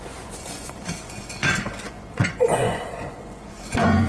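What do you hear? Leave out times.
Metal knocks on a large steel pipe.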